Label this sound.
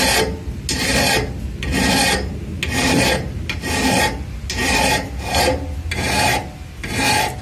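metal file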